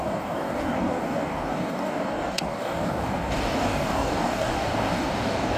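A long mixed freight train's cars rolling along the track, a steady rumble of steel wheels on rail, with one short click about two seconds in.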